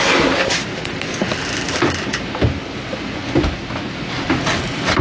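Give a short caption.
A painted wooden bed guard rail being handled and fitted into place against the bed frame: scattered knocks and bumps of wood on wood, with rustling and scraping between.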